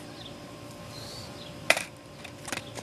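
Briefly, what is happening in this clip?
Skateboard on a concrete sidewalk: repeated sharp wooden clacks and snaps at irregular intervals as the tail is popped and the deck and wheels slap down on landings and bails.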